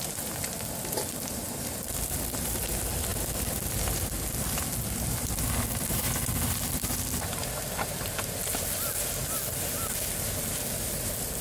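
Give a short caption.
Chopped vegetables and eggs frying in oil in a nonstick frying pan: a steady sizzle with many small crackles and pops of spitting oil.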